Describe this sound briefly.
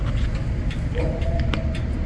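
Oak-cased 1920s pendulum wall clock ticking steadily, its escapement giving a run of short clicks.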